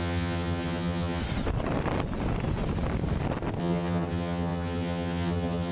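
Loud, steady rush of the American Falls at Niagara close up, mixed with wind buffeting the microphone.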